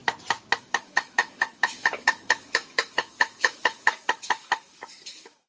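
A cleaver chopping rapidly on a wooden board to mince fresh herbs, in a steady rhythm of about four to five strokes a second, each chop with a short metallic ring. The chopping stops about four and a half seconds in.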